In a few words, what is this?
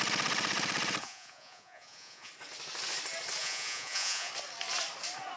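airsoft gun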